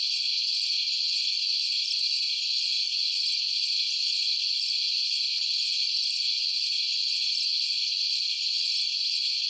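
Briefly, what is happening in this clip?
A steady, unbroken chorus of insects: a high, shrill chirring, even in level.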